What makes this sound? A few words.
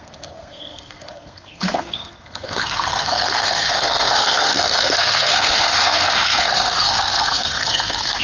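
water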